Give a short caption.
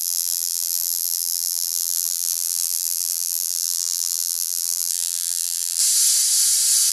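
Angle grinder with an abrasive disc grinding rust off the steel receiver of a Winchester 1895 rifle: a steady high hiss of disc on metal over the motor's whine. The whine changes pitch several times.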